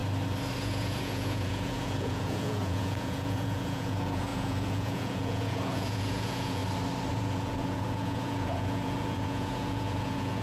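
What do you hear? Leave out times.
CO2 laser cutter running with a steady machine hum.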